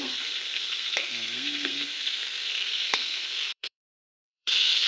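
Melted margarine sizzling steadily in a hot metal wok as it heats for frying, with a few sharp pops. The sound cuts out completely for about a second near the end, then the sizzle returns louder.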